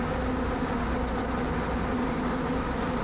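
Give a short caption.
A swarm of honey bees buzzing in a steady, low drone as they fly around and cluster on a bait hive they are moving into; calm, but noisy.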